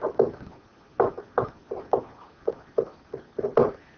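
A stylus tapping and knocking against a pen-tablet or screen surface while writing by hand: about a dozen short, irregular taps, the loudest near the end.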